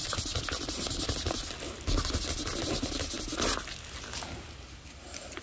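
Soft rubbing of a tissue wiping a black jewelry testing stone clean, with one sharp tap about three and a half seconds in.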